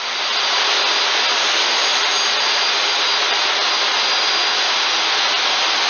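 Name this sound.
table saw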